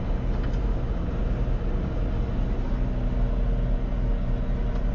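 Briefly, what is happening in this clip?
John Deere 5100M tractor's four-cylinder diesel engine running steadily under way.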